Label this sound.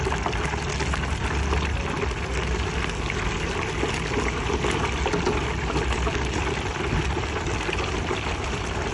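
deep fryer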